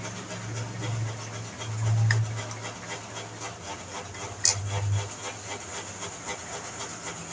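Pliers working a twisted steel wire end: two sharp clicks about two and a half seconds apart, over a low uneven rumble.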